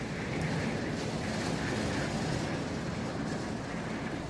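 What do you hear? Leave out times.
Hailstones falling heavily, a dense steady patter and rattle on the ground and hard surfaces.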